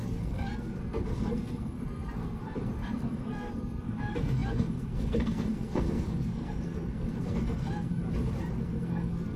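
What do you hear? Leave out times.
Diesel railcar running along the line, heard from the cab: a steady engine and running noise with frequent irregular clicks and knocks from the wheels on the track.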